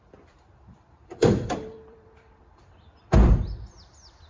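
Two knocks about two seconds apart. The first is a sharp clack with a brief ringing tone after it; the second, the loudest, is a heavy low thud as the driver's door of a 2010 Ford Ranger pickup is slammed shut.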